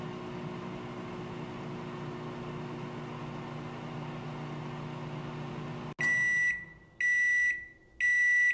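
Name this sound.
microwave oven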